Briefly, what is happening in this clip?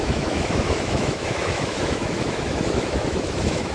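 Wind buffeting the microphone, mixed with the steady wash of surf breaking against a rocky cliff shoreline.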